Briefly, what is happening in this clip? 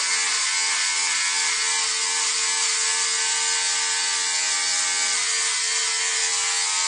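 Handheld electric hair trimmer buzzing steadily as it is run over the scalp to shave the head.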